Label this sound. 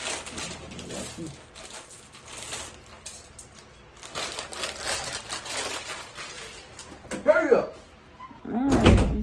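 hair handling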